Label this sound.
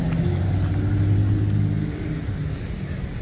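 vehicle engine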